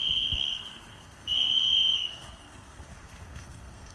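Two long, steady high-pitched tones, each under a second, sounded about a second apart: a recall signal calling tigers back in.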